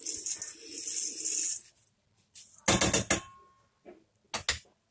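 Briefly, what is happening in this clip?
A metal spoon clinking and scraping against a stainless steel basin as dessert ingredients are scooped and spread, with a couple of louder knocks.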